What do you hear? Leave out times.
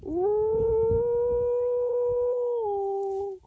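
A loud, long, drawn-out call from a person calling in cattle.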